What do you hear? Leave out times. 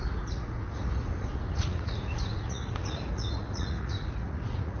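Small birds singing in quick series of short, high falling notes, over a steady low outdoor rumble.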